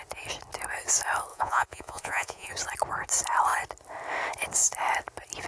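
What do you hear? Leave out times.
A woman whispering close into a microphone, deliberately unintelligible: a steady run of breathy, hissing syllables with no clear words and only brief pauses.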